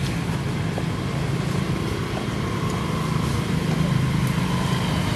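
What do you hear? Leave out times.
A steady low engine drone, slowly getting louder, with a faint higher whine over it.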